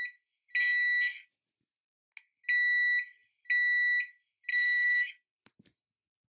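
Oven timer beeping: loud, steady high-pitched beeps about a second apart, in sets of three with a short pause between sets. A few faint clicks near the end.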